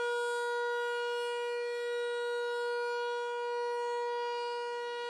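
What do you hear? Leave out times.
American Signal T-128 rotating electromechanical tornado siren sounding its steady alert signal in a weekly test.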